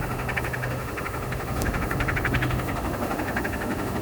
Distant whistle, power station hum, puffing steam train, Ness Cottage, Dungeness Rd, Dungeness, Romney Marsh, UK - Distant whistle, power station hum, puffing steam train
Archetypical Dungeness atmosphere. The quiet but ever present drone of the nuclear power station temporarily broken by a passing Romney, Hythe and Dymchurch Railway miniature steam engine pulling its rattling train of carriages.
South East England, England, United Kingdom